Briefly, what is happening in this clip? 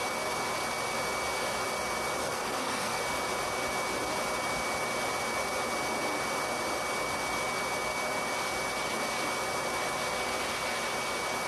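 An electric blower motor running steadily: a loud, even rush of air with a thin, constant high whine.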